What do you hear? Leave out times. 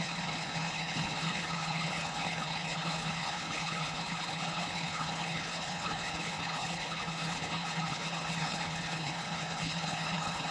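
Propane burner on a 1 lb cylinder burning steadily under a pot of water: an even, unbroken roar with a constant low hum, while the water heats but is not yet boiling.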